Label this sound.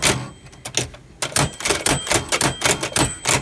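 typewriter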